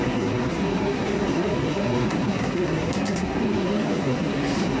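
Steady cabin noise of a jet airliner taxiing after landing, its engines at idle and the air conditioning running, with a steady low hum and a few light clicks in the middle.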